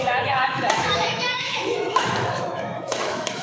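Badminton rally: several sharp racket hits on the shuttlecock, with onlookers' voices chattering in the background.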